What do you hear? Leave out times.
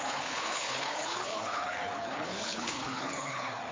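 Two drift cars sliding in tandem through a turn, their engines revving up and down over and over while the tyres squeal and skid.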